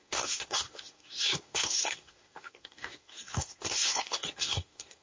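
Tarot cards being handled on a table: irregular crisp flicks, snaps and short rustles coming in small clusters, as cards are shuffled and drawn.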